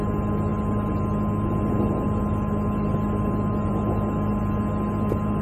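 Steady low electrical hum over faint background hiss, with one faint click about five seconds in.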